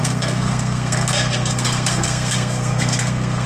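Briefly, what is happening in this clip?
Scattered clicks, taps and scrapes of copper wires and metal parts being handled inside a residential breaker panel, over a steady low hum.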